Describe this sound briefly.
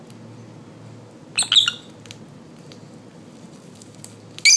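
Peach-faced lovebirds giving short, sharp, high-pitched chirps, about six calls with pauses between them.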